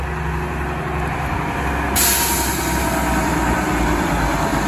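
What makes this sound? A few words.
coach engine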